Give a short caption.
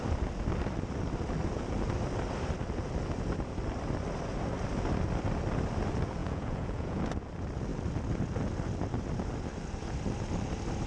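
Racing kart's engine running hard under the driver, its pitch climbing slowly and dropping back several times, with heavy wind buffeting on the microphone.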